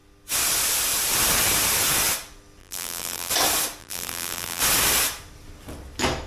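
Compressed air from a workshop compressor's air chuck hissing in three bursts, the middle one short, as the bicycle's new inner tube is inflated. A sharp click comes in the middle burst.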